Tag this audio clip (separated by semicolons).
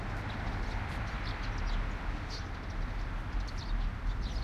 ambience; street; binaural; birds; city; street-noise; ambient; field-recording; traffic